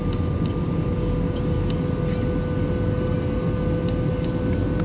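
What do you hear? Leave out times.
Jet airliner cabin noise during the descent to landing: a steady, loud rumble of the engines and rushing air, with a steady whine running through it.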